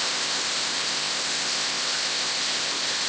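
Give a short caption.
Small waterfall cascading down a rock face: a steady, unbroken rush of splashing water.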